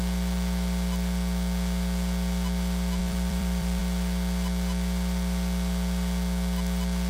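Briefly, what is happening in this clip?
Steady low electrical mains hum with fainter higher tones above it and a light hiss, unchanging.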